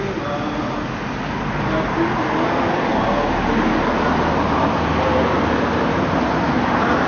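Outdoor background noise: a steady low rumble under an even wash of noise, with faint scattered voices of people standing about.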